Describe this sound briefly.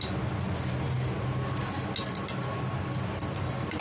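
Cooking oil poured in a thin stream into a hot aluminium pressure cooker, with many small ticks and crackles over a steady low hum.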